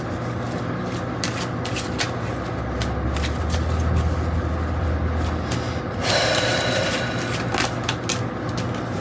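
A deck of cards being shuffled by hand: soft taps and slides, with a brief louder rustle about two-thirds of the way through.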